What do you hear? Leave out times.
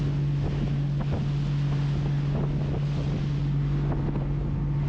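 A boat's engine running at a steady speed, a constant low hum, with wind on the microphone and the wash of water.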